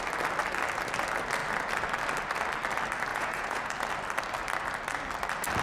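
Steady applause from many people clapping in a large parliamentary chamber, with one sharp click near the end.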